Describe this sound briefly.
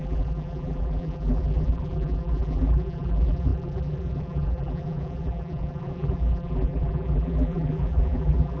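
Car cabin road noise at highway speed on a rain-wet road: a steady low rumble of engine and tyres.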